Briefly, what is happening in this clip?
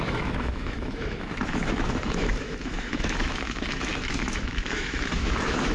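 Mountain bike rolling fast over dirt singletrack: the 29-inch Maxxis Assegai tyres crackle and crunch over packed dirt and loose debris, with a low rumble of wind on the microphone.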